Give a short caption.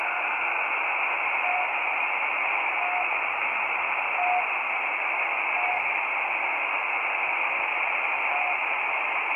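Tecsun PL-330 shortwave receiver in upper sideband on 3756 kHz, playing 'The Pip', a Russian military channel-marker station.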